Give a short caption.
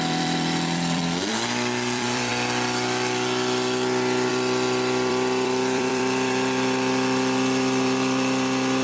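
Portable fire pump engine running hard as it pumps water to two hose lines spraying at targets.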